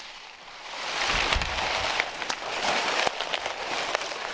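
Palmetto fronds and dry brush rustling and crackling as they are pushed through on foot, growing loud about a second in, with a few dull thumps.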